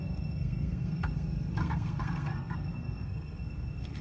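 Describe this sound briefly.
Outdoor ambience.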